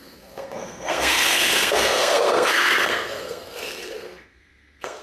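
Simple electromagnetic train, a battery with neodymium magnets on its ends, running through a bare coiled-wire track: a hiss that swells about a second in and fades again, cuts off suddenly near the end, then starts again.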